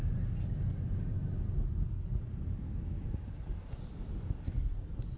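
Low, steady rumble of road and engine noise inside the cabin of a moving car.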